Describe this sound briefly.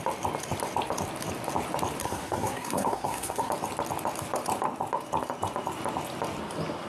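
Beaten eggs and sautéed vegetables being stirred together in a bowl.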